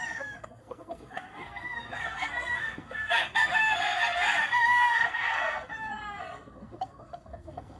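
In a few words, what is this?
rooster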